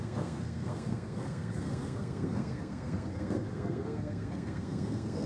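A crowd of motorcycles running at once, many engines idling together in a loud, steady drone with revs rising and falling over one another.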